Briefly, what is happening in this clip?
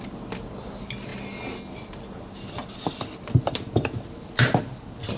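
Clinks, rustles and knocks from handling a 1972 Yamaha AT-2's aluminium two-stroke cylinder and piston on a workbench.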